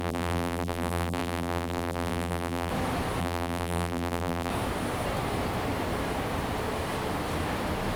Bitan Rd., 新店區, New Taipei City - Hot weather
Cicadas cry, Bird calls, Traffic Sound
Zoom H2n MS+ XY